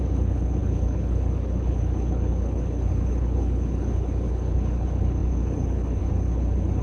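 Steady wind rumble on the microphone, with a thin, steady high-pitched tone running through it.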